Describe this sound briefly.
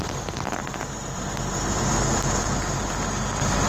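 Steady low vehicle rumble.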